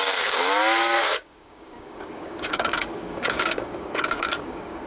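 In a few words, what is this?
clockwork motor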